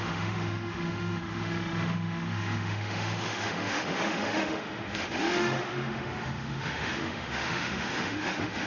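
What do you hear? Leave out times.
Bigfoot monster truck's engine running steadily.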